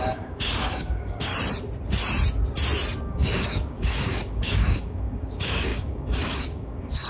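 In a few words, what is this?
spray gun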